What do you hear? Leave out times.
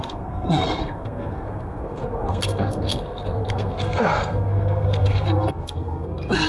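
A rock climber breathing hard.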